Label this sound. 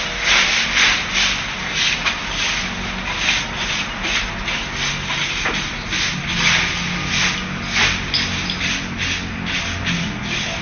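broom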